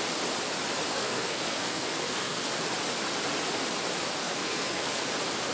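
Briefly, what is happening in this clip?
Small waterfalls and cascades on a rocky creek, white water rushing steadily over the ledges in a loud, even hiss.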